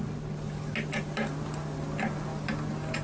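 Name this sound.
socket wrench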